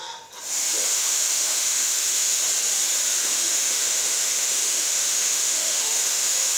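A hair dryer switched on under a second in, blowing with a loud, steady hiss.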